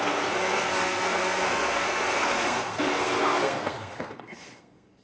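Countertop blender running steadily as it blends a frappé, with a brief break about two and a half seconds in, then spinning down and stopping near the end.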